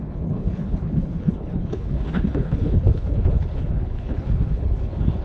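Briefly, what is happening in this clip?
Wind on the microphone over the steady low rumble of a high-speed six-pack chairlift in motion.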